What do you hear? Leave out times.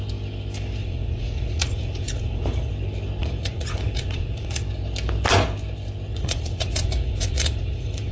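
Degu gnawing and chewing food held in its paws: small, irregular crunching clicks with a few sharper cracks, over a steady low hum.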